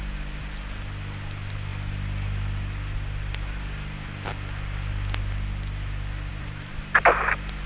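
Apollo 11 air-to-ground radio channel with no one talking: steady hiss and low hum, with scattered faint clicks and crackle from the vinyl record it is played from. There is a short radio blip about six and a half seconds in.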